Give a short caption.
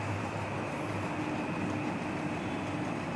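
Loud, steady rumbling noise with a low hum running through it, unchanging in level.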